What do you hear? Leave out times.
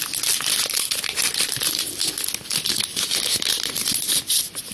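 Foil wrapper of a Yu-Gi-Oh! booster pack crinkling and tearing as it is ripped open by hand.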